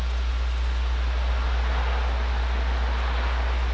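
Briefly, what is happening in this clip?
Steady, loud low rumble with an even hiss above it, from a vehicle in motion.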